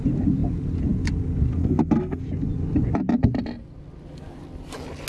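Bass boat's electric trolling motor humming steadily, dropping much quieter about three and a half seconds in, with a single sharp click near the end.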